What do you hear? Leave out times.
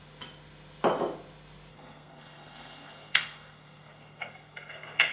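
Porcelain coffee set clinking and knocking on a tile floor: a coffee pot set down and a cup rattling on its saucer. Separate sharp knocks with short ringing.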